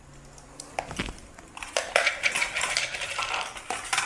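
Peeled boiled eggs rolled by hand in a stainless-steel bowl, faintly clicking and scraping against the metal as they are coated with turmeric, mostly from about two seconds in.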